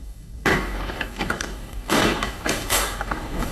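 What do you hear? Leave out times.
Hard plastic being handled, a cleaning-solution bottle against a wet-dry vacuum's clear water tank.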